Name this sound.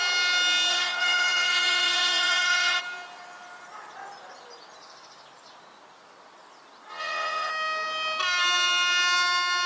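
train horn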